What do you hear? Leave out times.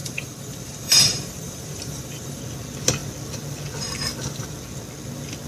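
Metal spoon clinking against a ceramic bowl of rice.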